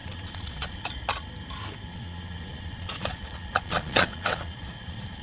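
Metal scoop scraping and digging through gritty, granular potting mix, with the grit rattling as it is tipped into a pot. A string of short scrapes, the loudest around four seconds in.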